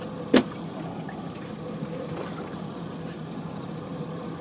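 Motorboat underway: steady engine hum with rushing water and wind, and one sharp knock about half a second in that is the loudest sound.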